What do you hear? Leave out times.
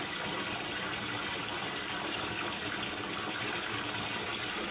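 A stream of water pouring into an empty concrete water tank, splashing steadily on its bottom as it starts to fill.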